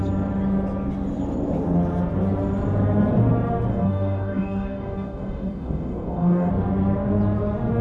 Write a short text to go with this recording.
a passion play procession heard in the streets of Dingli, Malta, (SD702 AT BP4025)